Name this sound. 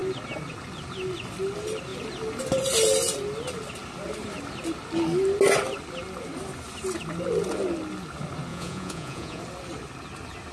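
chicken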